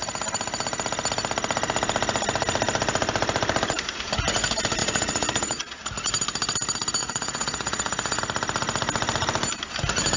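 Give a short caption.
Hercules 15-amp electric breaker hammer (66 lb, 1-1/8 in. hex) pounding in a loud, steady rapid rhythm.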